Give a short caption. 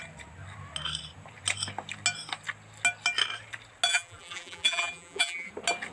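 Close-up eating sounds of a person eating fried rice by hand.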